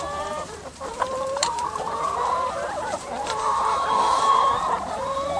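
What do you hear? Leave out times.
A large flock of brown laying hens clucking and calling, with many calls overlapping one another.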